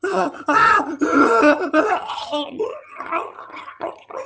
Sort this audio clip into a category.
Sound effects > Human sounds and actions